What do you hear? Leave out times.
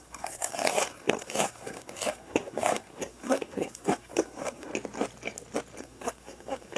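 Crunching and chewing of deep-fried, breadcrumb-coated hanpen (soft fish cake) filled with cheese.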